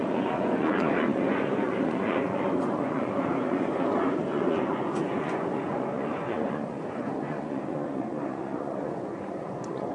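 Airplane flying past overhead, its engine noise a dense rushing drone that peaks about half a second in and then slowly fades as it moves away.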